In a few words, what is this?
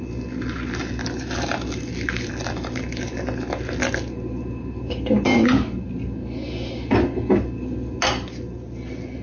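spoon and bowl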